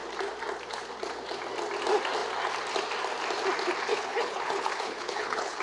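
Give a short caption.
Audience applauding in a hall.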